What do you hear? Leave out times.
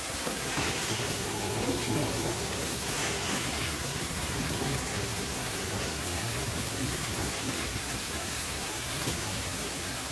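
Steady rain with low thunder rumbling in slow swells throughout.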